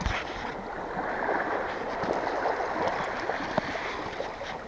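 Small waves washing and lapping at the water's edge, a steady soft wash, with a few faint clicks.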